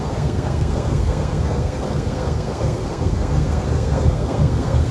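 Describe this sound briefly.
Wind buffeting the microphone over the steady low rumble of a small fishing boat at sea.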